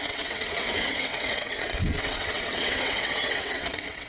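Hand-cranked cast-iron coffee grinder grinding coffee beans into powder: steady grinding as the crank turns, with a brief low thump about two seconds in.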